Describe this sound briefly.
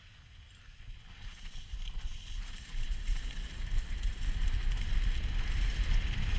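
Wind rushing over the microphone and skis scraping over packed snow on a fast downhill ski run.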